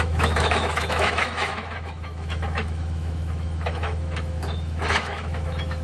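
Diesel engine of a tracked auger drill rig running steadily while it bores a foundation hole, with bursts of scraping and clatter from the auger and dirt in roughly the first two seconds and again around four to five seconds in.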